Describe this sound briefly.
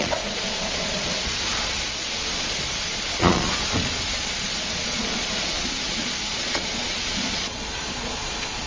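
Steady hiss of steam rising from a freshly steamed rice cake in its bamboo steamer.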